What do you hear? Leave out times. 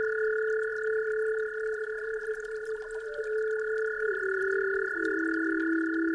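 A steady high pure tone.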